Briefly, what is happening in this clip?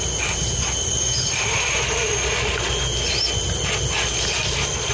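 Tropical forest insects droning in steady high tones.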